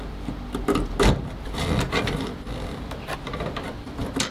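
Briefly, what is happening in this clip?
Fish tape being unwound from its plastic reel and pushed up through a small drilled hole in a soffit.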